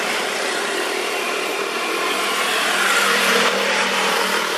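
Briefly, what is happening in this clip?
Road traffic passing on an asphalt road.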